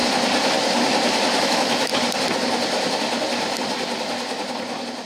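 A narrow-gauge steam train hauled by a Double Fairlie locomotive, heard from just behind the engine while running: a steady, even running noise. It fades gradually over the last couple of seconds.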